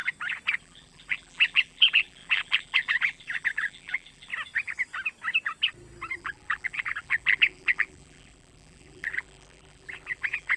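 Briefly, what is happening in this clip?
Young yellow-vented bulbul (trucukan) calling.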